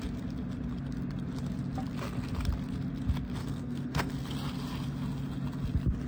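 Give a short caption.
Plastic shrink-wrap being peeled off a DVD case and handled, with light crinkling and a few sharp plastic clicks, over a steady low hum.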